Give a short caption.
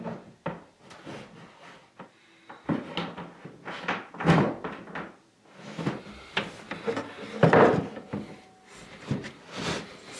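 Wooden rosewood tambour door being slid and worked into its waxed cabinet tracks: rubbing and sliding of the slats, with many clacks and knocks of wood on wood.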